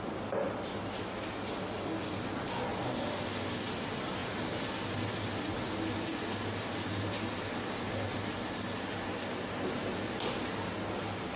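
Freshly chopped garlic sizzling steadily as it fries in hot oil in a nonstick frying pan, still pale and not yet browning. The garlic is being stirred with a plastic spatula, which gives two sharp knocks against the pan, one about half a second in and one near the end.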